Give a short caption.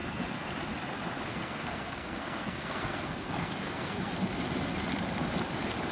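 Steady rushing noise of churning hot-spring water and venting steam, mixed with wind on the microphone.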